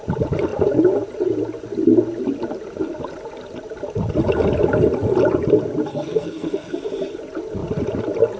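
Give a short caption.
Scuba regulator breathing recorded underwater.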